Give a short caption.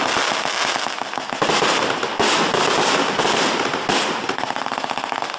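A 300-shot, 38 mm fireworks battery firing shells in rapid succession.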